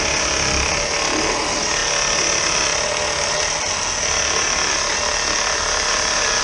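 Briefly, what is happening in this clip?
Electric fillet knife running steadily as its blade saws through a sheepshead.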